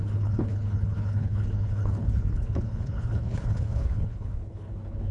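Boat engine running steadily with a low hum, with a few light clicks and knocks over it.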